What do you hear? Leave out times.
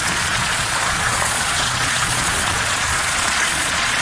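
Spring rolls deep-frying in a stainless-steel basket fryer: the hot oil sizzles steadily.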